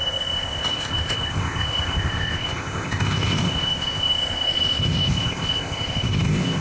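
Golf cart backing up, its reverse warning buzzer sounding one steady high tone from just after the start, over a low rumble of the cart moving.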